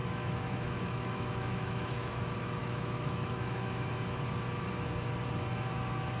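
Mechanical bull ride's drive running with a steady hum made of several held tones. A brief hiss comes about two seconds in.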